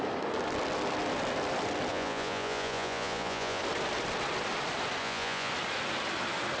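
A full grid of MotoGP four-cylinder racing bikes revving and accelerating off the start line together, a loud, dense wall of engine noise.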